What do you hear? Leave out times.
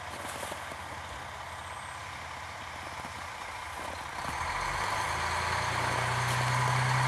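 JR Hokkaido KiHa 40 diesel railcar pulling away.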